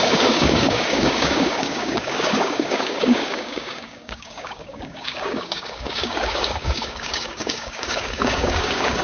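Water splashing as a person runs and wades through shallow river water, in irregular uneven splashes. The splashing dies down about halfway through, then picks up again.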